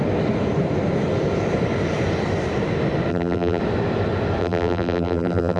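An F-35A's F135 turbofan engine running at low taxi power. It makes a steady jet rumble and hiss with a faint high whine.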